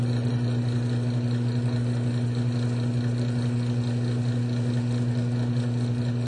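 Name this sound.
electric motor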